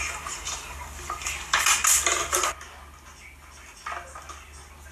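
A short burst of clattering, hard objects knocking together, about two seconds in, with a fainter knock near the end, over a steady low hum. It is played back through a screen's speaker.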